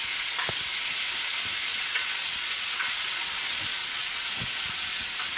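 Cornstarch-coated chicken pieces deep-frying in a saucepan of hot oil as they are stirred with a metal spoon: a steady sizzle with a few light clicks and pops.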